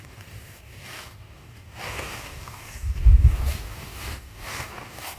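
Rustling of wet grass as a gloved hand works among the stems to pick mushrooms, in short scattered scrapes, with a dull low thump a little past the middle.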